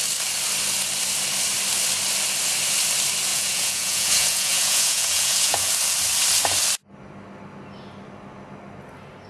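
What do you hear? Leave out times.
Hot oil sizzling loudly in a wok as sliced beef fries.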